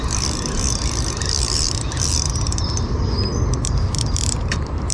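Fishing reel clicking in quick, uneven runs of ratcheting clicks while a big chub is played on the line, over a steady low rumble.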